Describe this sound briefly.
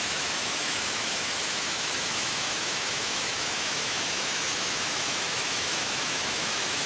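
Compressed air jetting from a hand-held blow nozzle onto white blotter paper for a blotter test of the compressor's air for oil and water: a loud, steady hiss.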